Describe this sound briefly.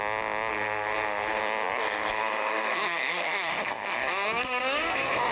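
ATV engines running on a trail.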